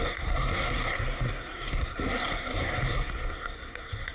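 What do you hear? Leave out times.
Kawasaki KDX 200 dirt bike's two-stroke single-cylinder engine revving up and down again and again as it is ridden through snow, the pitch rising and falling with each throttle blip and gear change.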